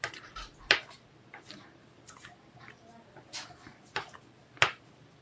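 Metal bench scraper chopping down through soft dough and knocking on the countertop: about five faint, separate taps with quiet in between.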